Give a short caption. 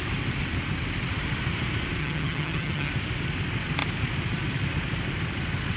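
Steady wind rumble on the microphone over vintage tractor engines running in the distance.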